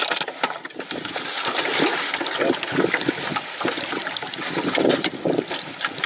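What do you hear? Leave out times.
A hooked fish thrashing and splashing at the water's surface beside a canoe, with wind noise on the microphone.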